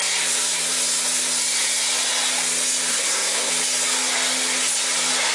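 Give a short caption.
RhinoSpray Model 1500A electric pressure washer running.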